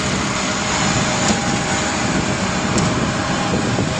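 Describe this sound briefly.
Auto-rickshaw on the move, heard from the passenger seat: its small engine running steadily under constant road noise.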